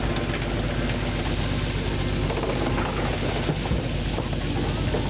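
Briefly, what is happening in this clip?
A fishing boat's engine running under a steady rush of wind and sea water.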